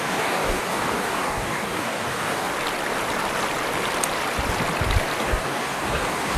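Steady rush of river rapids, with a few faint low thumps about five seconds in.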